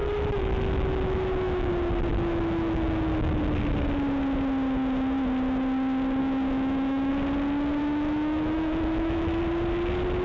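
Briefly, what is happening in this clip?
Honda sports motorcycle's engine heard from the rider's seat at racing speed.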